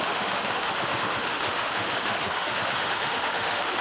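Twin-barrel anti-aircraft gun on a pickup truck firing one long continuous burst of rapid shots at aircraft.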